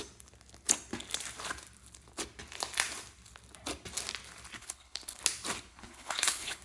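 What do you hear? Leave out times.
Bead-studded slime being stretched, folded and squeezed by hand, giving off sticky crackling in irregular bursts.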